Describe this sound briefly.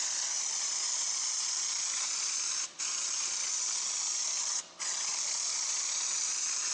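Compressed-air schutz-type spray gun with a screw-on bottle hissing as it sprays a fine-textured coating.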